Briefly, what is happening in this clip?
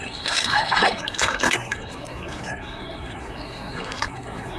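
Water splashing and trickling in two short spells of quick drips and splashes.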